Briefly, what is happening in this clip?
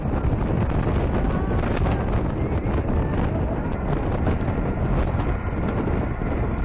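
Wind buffeting the microphone of a vehicle-mounted camera along with the car's road and engine noise while driving at speed.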